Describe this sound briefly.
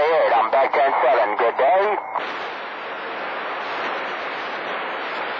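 CB radio receiving other stations.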